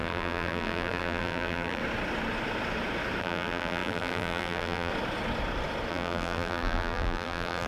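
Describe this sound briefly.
Volvo FM concrete mixer trucks driving past one after another, their diesel engines running with a steady rumble.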